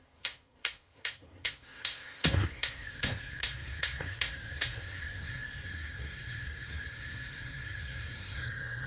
Sound effects > Objects / House appliances
Lighting a Gas Stove/Cooker
The sound of a gas stove being lit. Recorded on August 25th 2025 using a Google Pixel 9a phone. I want to share them with you here.
cook, cooking, Gas, kitchen, retro, stove